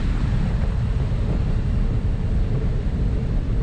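Small jump plane's engine running steadily, mixed with the rush of wind through the open side door, heard from inside the cabin as a loud, even noise with a faint steady hum under it.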